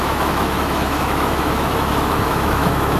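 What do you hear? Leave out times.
International DT466E inline-six turbo diesel in a school bus idling steadily.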